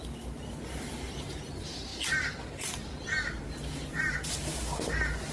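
A lighter struck twice, two sharp clicks about half a second apart, over near silence. A bird calls faintly four times, short calls about a second apart.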